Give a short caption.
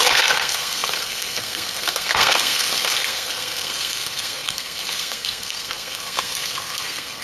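Tree wood cracking and branches rustling in short, crackly bursts as an elephant pushes and breaks at a tree, with scattered sharp snaps between.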